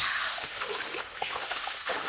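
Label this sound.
water splashing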